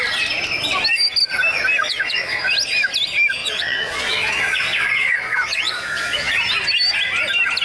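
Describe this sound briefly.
Many caged white-rumped shamas singing at once: a dense, continuous tangle of overlapping whistles, trills and chirps.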